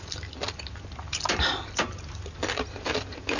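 Close-up eating sounds of raw cucumber being bitten and chewed: irregular crisp crunches and wet mouth clicks, with a longer noisy crunch about a second in, over a low steady hum.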